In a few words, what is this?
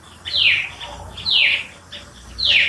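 bird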